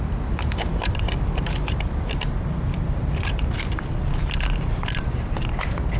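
Irregular clicks and light rattles from a plastic bike basket on its makeshift mount as the bicycle is walked, with a corgi puppy shifting inside it; a duller knock about four seconds in.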